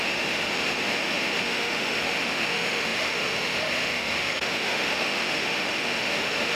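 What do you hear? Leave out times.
Countertop blender running steadily, blending a thick protein shake.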